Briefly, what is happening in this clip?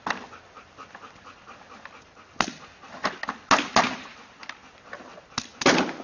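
A Belgian Malinois panting.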